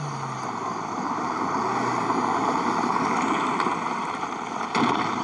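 Mercedes-Benz SLK roadster driving slowly over a gravel and dirt surface, its tyres crunching and its engine running low, with a brief louder crunch about four and a half seconds in as it pulls up.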